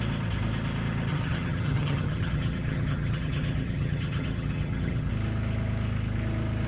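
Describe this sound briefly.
Small skid steer's engine starting and running steadily.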